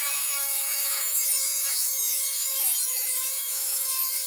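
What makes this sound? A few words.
power tool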